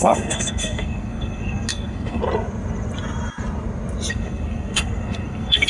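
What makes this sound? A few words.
bird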